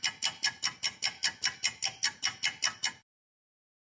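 Rapid, even ticking, about five ticks a second and fifteen in all, stopping about three seconds in.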